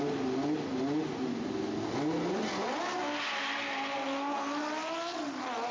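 Drag car's engine revving up and down repeatedly on the start line, then launching and accelerating hard down the strip, its pitch climbing, dropping at a gear change about five and a half seconds in, and climbing again.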